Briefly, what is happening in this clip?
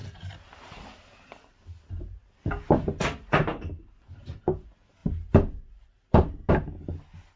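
Irregular wooden knocks and thumps as timber frame pieces are handled and their mortise-and-tenon joints pushed together, in clusters, with a couple of stretches of softer rubbing noise between them.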